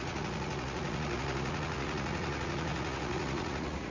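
Mahindra 475 DI tractor's four-cylinder diesel engine running steadily at low speed, with a fast, even pulse.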